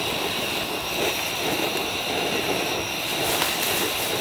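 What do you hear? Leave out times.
Steady outdoor ambience of wind and surf.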